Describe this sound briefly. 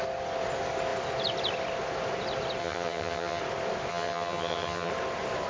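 Crystal harp holding soft, sustained ringing tones.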